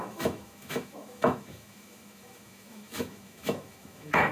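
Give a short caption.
Knife chopping leafy greens on a thick round wooden chopping block.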